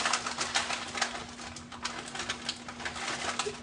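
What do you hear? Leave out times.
Plastic bag crinkling and rustling in short, irregular crackles as it is handled, over a faint steady low hum.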